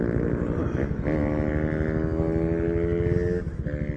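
Motorcycle engine running, its note dipping, then holding a steady tone that climbs slightly for about two seconds. The note drops away near the end as the bike slows to pull over.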